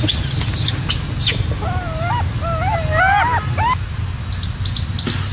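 Baby macaque crying: high squeals near the start, then a string of wavering, whimpering calls, and a few short high peeps about four and a half seconds in.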